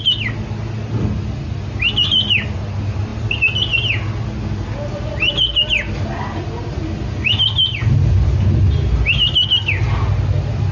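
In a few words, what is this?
cockatiel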